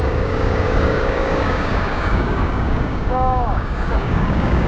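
Motorcycle engine running under way, heard from the rider's helmet with heavy wind rumble. Its steady drone fades after about a second and a half, and a short rise and fall in engine pitch comes about three seconds in.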